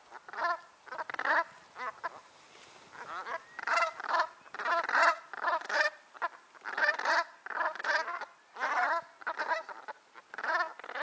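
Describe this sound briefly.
Eurasian curlews giving short rising whistled calls among fainter high chatter from other waders, over a faint low wash of sea.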